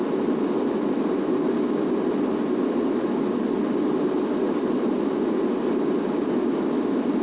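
Safari game-drive vehicle's engine idling: a steady drone with hiss that does not change.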